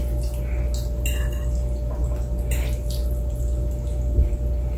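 Wet chewing and mouth sounds of someone eating spaghetti and meatballs, with a few short clicks from a fork working in the pasta on the plate and a soft thump near the end, over a steady low hum.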